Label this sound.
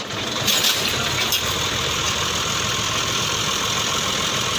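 tractor engine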